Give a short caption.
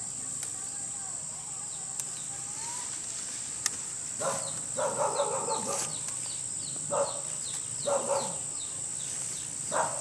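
Steady high-pitched drone of insects in the field, with scattered rustles and snaps of cassava leaves being handled and picked.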